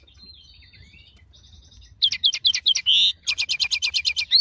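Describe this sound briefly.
Common linnet singing.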